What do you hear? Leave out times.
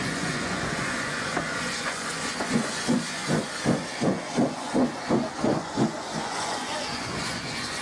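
Saddle-tank steam locomotives working slowly.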